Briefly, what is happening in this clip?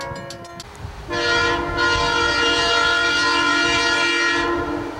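Nathan chime air horns on Long Island Rail Road cab cars, heard as a string of separate horn blasts cut together: a Nathan K5LA five-chime horn first.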